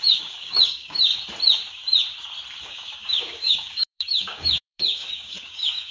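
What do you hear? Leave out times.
A pen of day-old chicks peeping all together in a dense high chorus.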